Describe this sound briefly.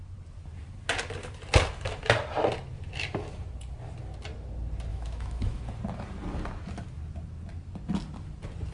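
Hard plastic toy dinosaur figures knocking and clattering as they are handled and moved.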